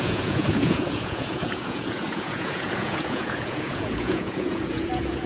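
Motorboat engine running steadily as the boat moves across floodwater, with water rushing past the hull and wind on the microphone.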